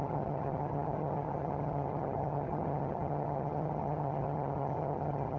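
Steady drone of a 060-DA (LDE2100) diesel-electric locomotive's Sulzer 12-cylinder diesel engine mixed with wheel and rail noise, heard from inside the cab while under way. A few light knocks come about two seconds in.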